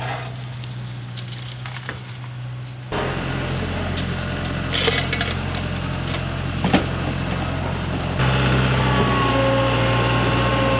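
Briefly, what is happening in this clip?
Plastic lid of an electric mixer-grinder jar clicking and knocking as it is handled.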